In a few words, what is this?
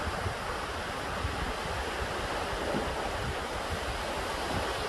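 ocean waves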